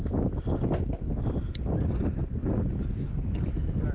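Wind buffeting the microphone: a loud, unsteady low rumble.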